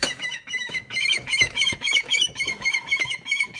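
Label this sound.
peregrine falcon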